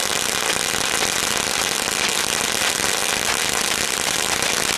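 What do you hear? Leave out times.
Bright Star firework fountain spraying sparks.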